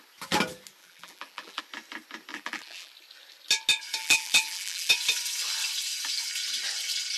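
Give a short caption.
Metal cooking utensils knocking and scraping on a pot in sharp, irregular clicks.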